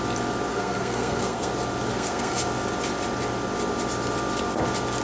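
Shaker of dry grill rub being shaken into a raw chicken, the rub falling in faint, irregular small ticks. A single sharper knock near the end.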